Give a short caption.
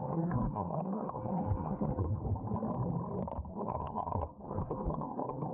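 Underwater sound of a swimmer in a pool, picked up by a submerged camera: a loud, muffled rumbling and bubbling as he swims and breathes out streams of bubbles, scattered with many small clicks.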